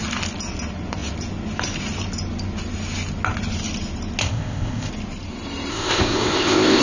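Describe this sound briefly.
Clatter and knocks of a steel mixer-grinder jar and its lid being handled.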